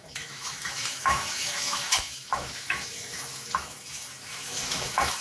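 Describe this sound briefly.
Minced garlic sizzling in hot oil in a non-stick pan while it is lightly sautéed, stirred with a wooden spatula that scrapes and clicks against the pan.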